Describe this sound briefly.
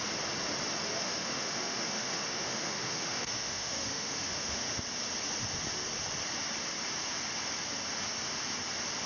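Rushing water of mountain-stream waterfalls.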